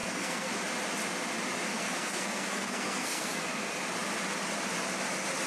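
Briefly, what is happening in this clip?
Tour bus idling at close range.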